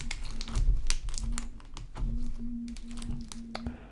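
Stiff clear slime squeezed and stretched between the hands, giving off irregular small clicks and crackles.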